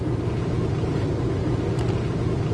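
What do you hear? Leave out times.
Kenmore 70 series top-loading washer running its spin cycle: the motor and direct-drive transmission give a steady hum as the basket spins, with a few faint ticks. The spin shows that the newly replaced motor coupler is driving the transmission again.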